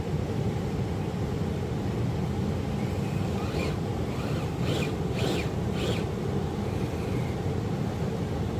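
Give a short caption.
River rapids rushing steadily.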